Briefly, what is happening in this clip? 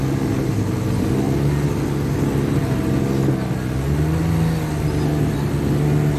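Snowmobile engine running steadily while riding along a snowy trail, its hum wavering in pitch.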